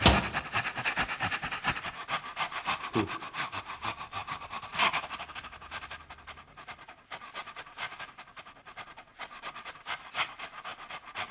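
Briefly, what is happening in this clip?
Dog panting rapidly and steadily in quick, even breaths.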